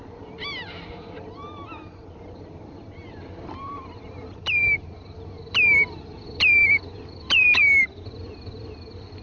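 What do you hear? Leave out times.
Bird-like chirping calls in an electro-acoustic score, each a short call that drops quickly in pitch.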